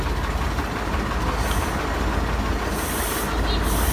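Steady low rumble and road noise of a slowly moving vehicle, with a few brief hisses in the second half.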